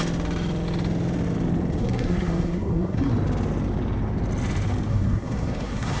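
Loud, steady low droning rumble with sustained bass tones, with a brief sharp hiss-like hit at the start and another near the end.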